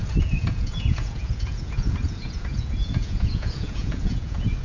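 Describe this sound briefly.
Low rumble of wind and handling noise on a moving phone microphone.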